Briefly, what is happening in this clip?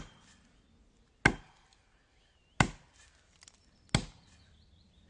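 Double-bit axe chopping into the trunk of a standing pine.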